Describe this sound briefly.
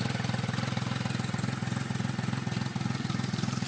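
Triumph Rocket III's 2.3-litre inline three-cylinder engine idling steadily through its chrome exhausts.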